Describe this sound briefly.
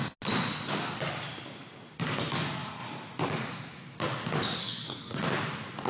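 A basketball bouncing and dribbling on a gym floor: a steady run of sharp, echoing thuds as the ball hits the court, mixed with short high squeaks of sneakers on the floor.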